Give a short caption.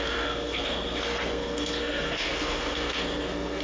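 Chopped walnuts shaken from a small jar onto a cake, giving a few faint, scattered ticks over a steady low room hum.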